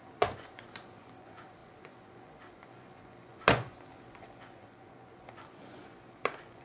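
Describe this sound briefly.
Packaging handled by hand on a tabletop.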